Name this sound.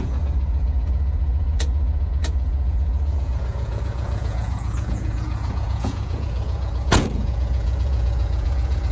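van engine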